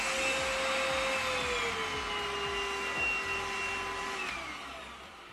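Vytronix cordless stick vacuum running on carpet with a steady motor whine; its pitch drops a step about one and a half seconds in, and near the end the motor is switched off and winds down.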